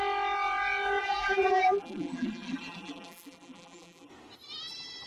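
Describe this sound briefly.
Train locomotive sounding its horn as a warning on the approach to a level crossing, in two long blasts.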